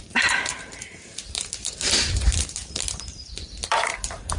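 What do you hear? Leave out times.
Clear plastic zip-top bag crinkling and rustling in irregular crackles as hands rub seasoning into a raw steak inside it.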